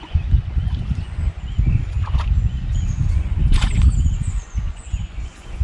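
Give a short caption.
Birds chirping over and over in the background along a river.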